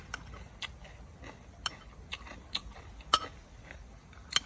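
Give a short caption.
Someone eating: quiet chewing.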